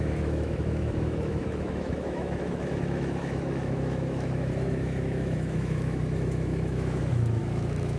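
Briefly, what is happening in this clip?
Yamaha Mio Sporty scooter's single-cylinder four-stroke engine running steadily while being ridden.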